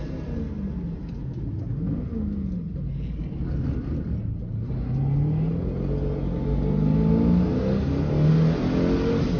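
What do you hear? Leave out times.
A car engine accelerating hard and slowing again, its pitch rising and falling repeatedly.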